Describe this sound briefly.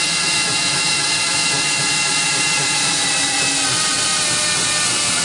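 Air-driven spindle of an EFCO TSV-150 valve lapping machine running, turning the lapping disc on a steam safety valve's nozzle seat with 1200-grit lapping paste. It makes a steady hiss with a whine that drifts slightly in pitch.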